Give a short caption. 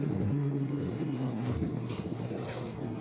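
Interior ride noise of a ZiU-682GM1 trolleybus: a steady low hum of the running vehicle, with short rattles and knocks from the body scattered through it.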